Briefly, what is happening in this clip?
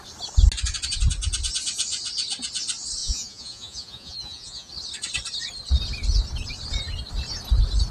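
Several songbirds chirping and singing in an overlapping chorus.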